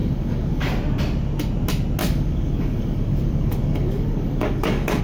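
Wooden parts of an A-frame easel knocking and clicking as its crossbars and legs are handled and fitted together: a few light knocks in the first half, then three sharper ones near the end, over a steady low hum.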